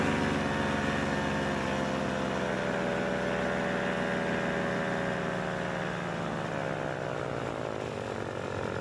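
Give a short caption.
Paramotor engine running steadily.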